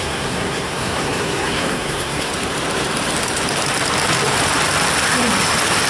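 Vintage 0 gauge tinplate live-steam model locomotive and its coaches running past, a rapid clatter of wheels on tinplate track with steam hiss, growing louder about halfway through as the train comes close.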